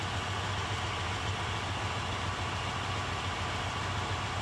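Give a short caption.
Semi truck's diesel engine idling steadily, a low drone heard from inside the cab.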